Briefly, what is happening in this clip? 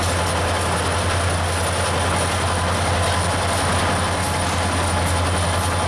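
Canadian National diesel freight locomotive running under power alongside, a steady low engine rumble with wheel and rail noise. It is heard from a car pacing the train, so road noise mixes in.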